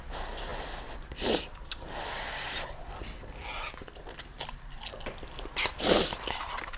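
Close-miked loud eating of instant ramen noodles: wet chewing with mouth smacks and clicks, and noodles slurped in with chopsticks, two louder slurps about 1.5 and 5.5 seconds in.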